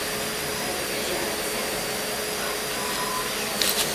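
Steady mechanical hum and hiss with faint, steady high whines, unchanging throughout.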